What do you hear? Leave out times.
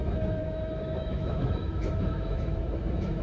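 Interior of a narrow-gauge (762 mm) Yokkaichi Asunarou Railway electric railcar running along the line: a steady rumble of wheels and body with scattered clicks over the rail joints.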